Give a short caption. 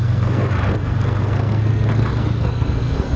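Motorcycle engine heard from the rider's helmet camera. Its note rises and falls with the throttle during slow riding.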